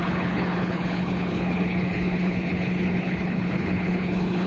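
Steady road noise of a car cruising on a motorway, heard from inside the cabin: tyre and wind rumble with a constant low hum.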